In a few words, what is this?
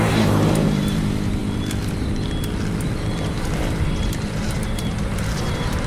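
vehicle engine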